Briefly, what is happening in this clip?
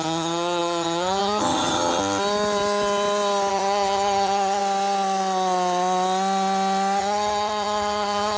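Ported Husqvarna 372 two-stroke chainsaw, converted from a 362 and fitted with a dual-port muffler, cutting Douglas fir logs.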